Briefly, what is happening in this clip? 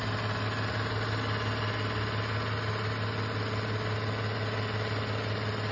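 Vintage farm tractor's engine running hard at steady high revs, pulling under load down a tractor-pull track.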